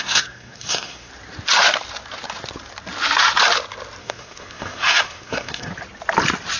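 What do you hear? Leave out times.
Steel shovel digging into coal and dirt.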